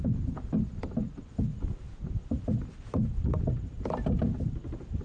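Pedal-drive kayak being pedaled: a run of irregular knocks and clunks, a few a second, from the drive and hull, over a low rumble.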